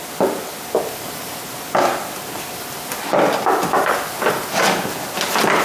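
Plastic splash shield under a car's engine bay knocking and rattling against the underbody as it is pushed up into place by hand, irregular sharp clatters that come thicker in the second half.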